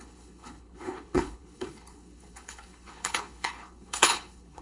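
Irregular light clicks and knocks of kitchen things being handled on a countertop while a blender jar is set on its base, the sharpest about one and a half seconds in and two more near the end.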